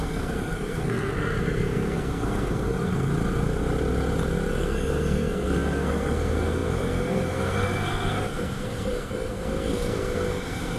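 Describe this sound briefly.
Yamaha R15 V3's single-cylinder engine running at low speed in third gear through city traffic, its pitch rising and falling with the throttle, over steady wind and road noise.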